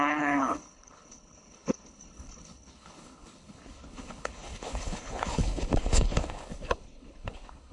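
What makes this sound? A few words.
cow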